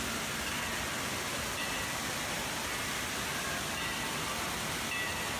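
Steady rush of water from splash-pad fountain jets and the streams pouring off a water-park play structure, with faint short high voices now and then.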